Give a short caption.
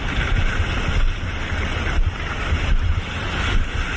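Wind buffeting the microphone over the rush and splash of shallow sea water.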